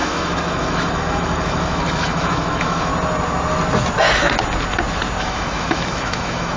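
2018 Nova Bus LFS diesel transit bus heard from inside while driving: a steady engine drone with a whine rising in pitch as it picks up speed. A few sharp rattles and clunks about three and a half to four and a half seconds in.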